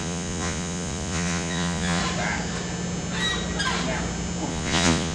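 Uneven bars under a gymnast giving scattered knocks and clacks over a steady electrical hum, with one sharper thump about four and a half seconds in.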